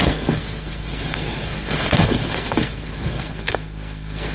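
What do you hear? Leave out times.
Clothes being pulled off wardrobe shelves and handled: cloth rustling with scattered sharp clicks and snaps, a few of them much louder, over a low steady hum.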